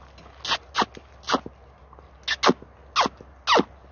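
A man making squeaky bird-calling sounds by drawing air in through pressed lips to attract small songbirds. There are about seven short, shrill squeaks at uneven spacing, several sliding down in pitch.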